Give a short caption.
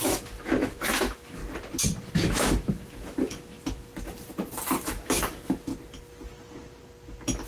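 Irregular clicks, knocks and pulling noises as the old leather midsole is pried and torn off a welted boot with pincers, with a few louder knocks of the boot and tools against the bench.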